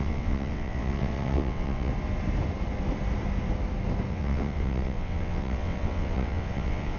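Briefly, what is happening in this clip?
Motorcycle riding at speed.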